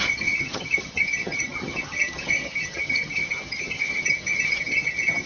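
Sheep feeding at wooden hay racks: a steady high tinkling, like small bells, goes on throughout, over scattered rustles and knocks of hay being pulled and munched.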